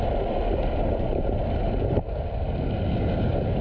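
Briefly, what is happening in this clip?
Steady road roar of an unpowered speed trike's hard plastic rear wheels and bicycle front wheel rolling fast on asphalt, mixed with wind rushing over the camera.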